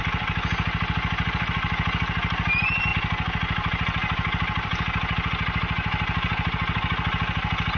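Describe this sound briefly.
Single-cylinder motorcycle engine of a TVS Apache idling steadily, with an even pulse.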